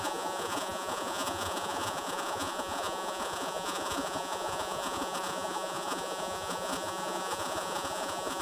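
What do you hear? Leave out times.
Creek water rushing and splashing steadily as it pours through a breach in a beaver dam.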